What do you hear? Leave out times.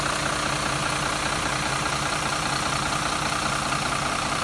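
Iveco Irisbus Recreo coach's diesel engine idling steadily, heard up close in the open engine compartment.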